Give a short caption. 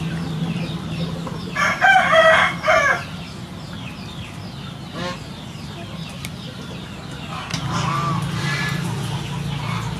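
Domestic chickens clucking.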